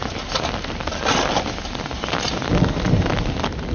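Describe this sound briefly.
Heavy rain falling, with many sharp crackles and taps scattered through it.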